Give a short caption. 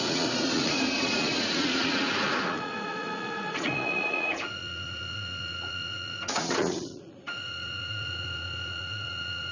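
CNC lathe running an automatic turning cycle on 440C stainless steel: spindle whine and cutting noise.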